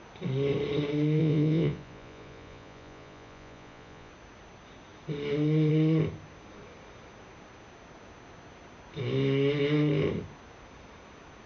Sagres (Algarve)
Sagres. 2009/8/9. 9:08 a.m. Im trying to sleep with a snoring friend in the same room.